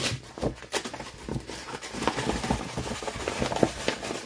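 Diamond painting canvas and its clear plastic packaging being handled: a steady rustling and crinkling of paper and plastic, with scattered light taps.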